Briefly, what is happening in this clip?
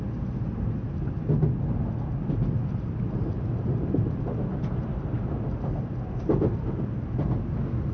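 Inside the passenger cabin of a Tokaido Shinkansen N700-series train pulling out of the station and gathering speed: a steady low rumble with occasional short, sharp knocks.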